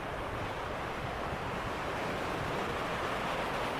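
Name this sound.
ocean waves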